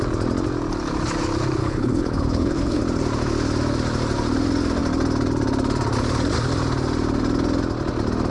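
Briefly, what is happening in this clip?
Off-road vehicle's engine running at low revs on a rough trail, the throttle opening and closing so the pitch rises and falls unevenly, with clattering from the machine over roots and ruts.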